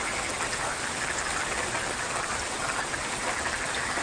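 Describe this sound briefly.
Steady rain falling.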